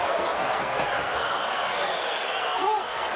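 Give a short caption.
Arena crowd yelling and cheering loudly at a knockout, many voices at once.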